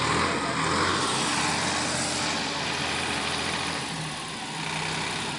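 Tractor diesel engine running steadily, powering a tractor-mounted hydraulic crane that holds a concrete electric pole.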